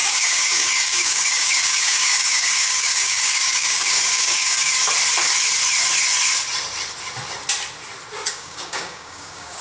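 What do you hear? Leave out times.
Electric block-ice shaver running, its spinning blade plate shaving a pressed block of ice into flakes.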